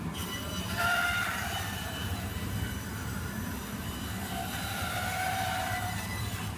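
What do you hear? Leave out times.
CNC band saw running and cutting wood in two spells, each with a hiss and a wavering whine.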